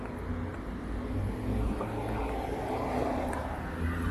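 Street traffic noise: cars driving along the road beside the pavement, a steady low rumble that swells as a car goes by about halfway through.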